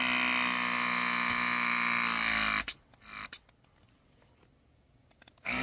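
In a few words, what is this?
crimper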